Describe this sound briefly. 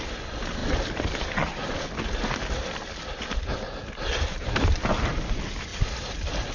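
Electric mountain bike riding fast down a leaf-covered dirt trail: tyres rolling and crunching over leaves and soil, with frequent knocks and rattles from the bike over the bumps, and wind rumbling on the microphone.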